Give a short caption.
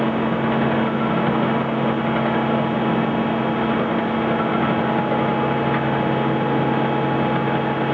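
Haco guillotine shear's motor running steadily: a constant hum with a steady tone, and no cutting stroke or impact heard.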